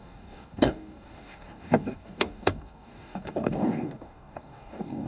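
Rear seat of a Honda N-Box being folded flat by hand: four sharp clicks and clunks from the seat latches and hinges, then a rustling shuffle as the seat is pushed down.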